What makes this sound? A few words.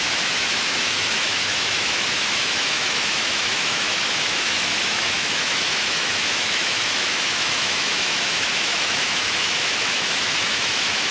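weir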